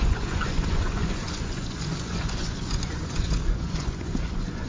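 Mountain bike rolling along a dirt trail: a steady rumble of tyres on dirt and wind on the microphone, with small scattered ticks and rattles from the bike.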